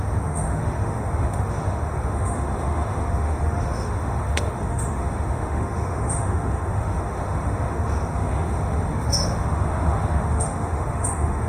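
Steady outdoor background noise with a low rumble, scattered with faint, short, high chirps. A single faint click comes a little under four and a half seconds in.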